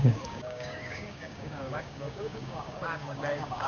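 A man's voice for about the first half-second, then faint, scattered voices of other people.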